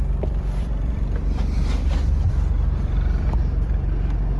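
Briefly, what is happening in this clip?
Toyota Regius Ace's 1KZ-TE 3.0 L four-cylinder turbo diesel idling steadily, heard from inside the van's cabin, with a few light clicks.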